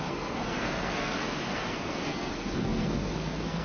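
Steady hiss of a thunderstorm, rain and wind, with a low rumble that swells about three seconds in.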